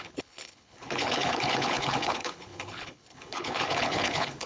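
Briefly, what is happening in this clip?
Sewing machine stitching in three short runs with brief stops between them, topstitching the facing of a trouser zip fly down.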